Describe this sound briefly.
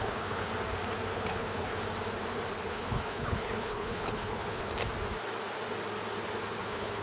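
Many honey bees buzzing in a steady hum around an open nuc hive, stirred up after being shaken off their brood frames.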